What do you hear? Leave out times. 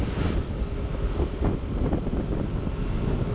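Wind buffeting the microphone of a camera on a moving Yamaha motorcycle, with the bike's engine running underneath as a steady hum.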